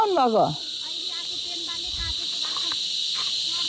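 Insects keep up a steady, high-pitched buzzing drone in the forest. A person's voice calls out during the first second, its pitch falling.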